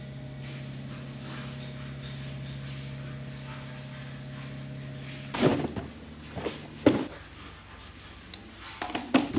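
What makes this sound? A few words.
shop work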